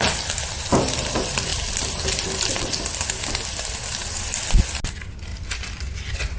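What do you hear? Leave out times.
Sliced sausage sizzling steadily as it fries in hot oil in a steel pan, stirred with a wooden spatula.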